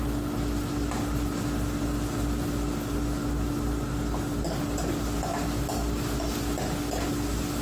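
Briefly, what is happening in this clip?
Chicken frying with a steady sizzle in a non-stick frying pan, while a metal spatula stirs it and repeatedly clinks and scrapes against the pan. The clinks come in clusters.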